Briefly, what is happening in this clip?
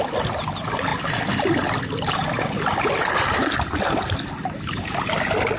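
Water trickling and sloshing as a wet cast net is gathered and hauled out of shallow water, streaming off the mesh.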